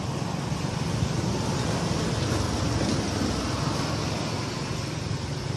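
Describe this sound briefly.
Steady low rumbling background noise outdoors, with no distinct calls or knocks.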